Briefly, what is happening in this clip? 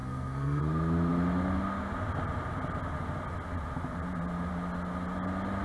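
Motorcycle engine running under way, rising in pitch several times as it accelerates, over a steady rushing noise.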